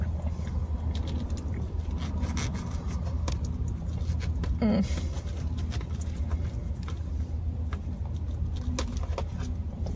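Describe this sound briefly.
Plastic fork clicking and scraping in a plastic takeout container while food is scooped and eaten, over a steady low hum of the car's cabin.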